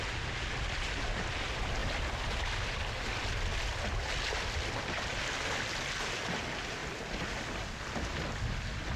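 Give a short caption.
Wind buffeting the microphone over the steady rush and splash of water along the hull of a Sunfish sailboat under way in choppy water.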